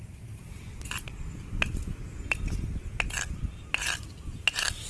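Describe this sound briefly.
Irregular sharp clicks and light scrapes, about fifteen in all, as a small plastic toy cow and dry twigs are tapped and pushed about on brick paving.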